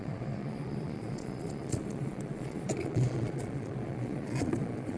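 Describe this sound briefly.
Cardboard box being handled and its tucked end flap opened: scattered sharp taps, clicks and scrapes of card.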